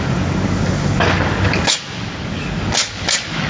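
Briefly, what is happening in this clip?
Pneumatic nail gun firing nails into the wooden boards of a pallet: about ten sharp bangs, several in quick pairs, over a steady low hum.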